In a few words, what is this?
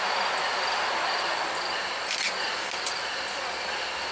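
insects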